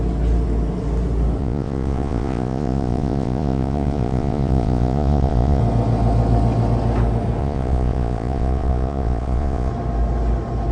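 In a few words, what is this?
air conditioner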